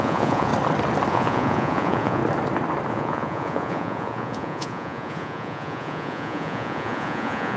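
Steady background ambience of even noise, with two faint clicks about halfway through.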